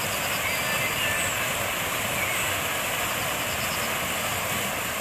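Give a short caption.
Stream water rushing steadily down a stepped concrete cascade.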